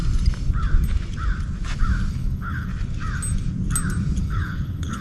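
A bird calling over and over in a steady rhythm, about one and a half to two calls a second, over a low steady rumble.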